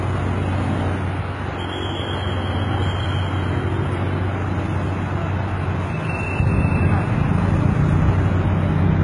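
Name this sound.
siren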